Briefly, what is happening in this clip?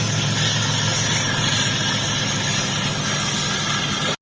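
Diesel-electric freight locomotive engines running as trains pass.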